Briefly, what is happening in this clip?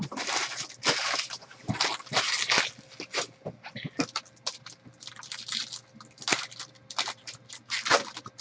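Foil trading-card pack wrappers crinkling and rustling in irregular bursts as they are gathered up and handled.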